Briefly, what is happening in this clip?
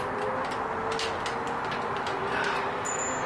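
Electric drill boring a hole through a go-kart's engine mounting plate.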